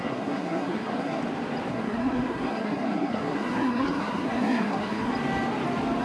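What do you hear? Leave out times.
Off-road vehicle driving across open desert.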